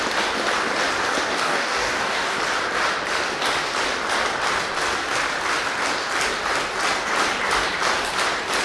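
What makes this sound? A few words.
audience applause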